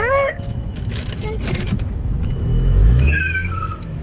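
Car running, heard from inside the cabin, its low engine note swelling and rising about three seconds in as the car turns, with short vocal yelps over it.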